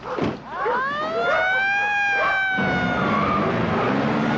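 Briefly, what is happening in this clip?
Police car siren wailing.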